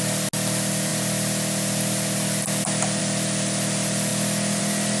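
A steady low electrical hum from the recording setup, with a short computer mouse click twice about two and a half seconds in and once more near the end.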